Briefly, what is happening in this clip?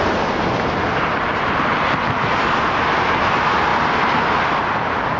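Jet engines of a taxiing airliner, a UPS Airbus A300 freighter in the later part, running as a steady rushing noise.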